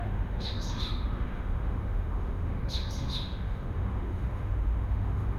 Sitting in the park, Birdsong, Insects sound, Frogs sound, Aircraft flying through
Binaural recordings